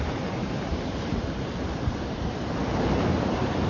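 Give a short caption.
Sea waves breaking and washing up a sandy beach in a steady rush of surf.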